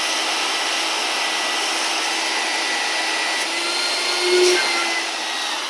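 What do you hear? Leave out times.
Shop vac running steadily with a faint whine, sucking dust through its hose nozzle.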